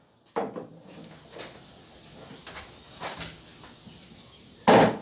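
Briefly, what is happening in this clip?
Hand hammer nailing wooden floorboards onto a platform frame: sharp strikes in quick runs of two to five.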